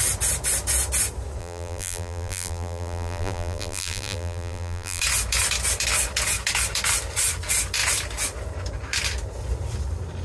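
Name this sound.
spray can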